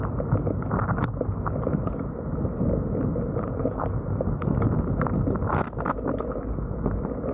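Wind buffeting a 360 camera's microphone in a steady rumble, with scattered ticks of raindrops striking the camera.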